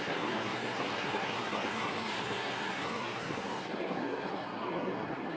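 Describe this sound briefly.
Strong mountain wind blowing on the microphone.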